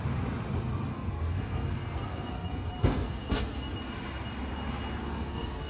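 Hiroden 3900-series articulated tram running slowly into a stop with a low rumble. Its wheels give two sharp clacks on the rails a little after halfway, and a faint high steady whine comes in near the end.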